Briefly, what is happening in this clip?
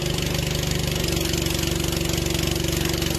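Engine of a towable boom lift running steadily, its note shifting several times as the hydraulics raise and swing the boom.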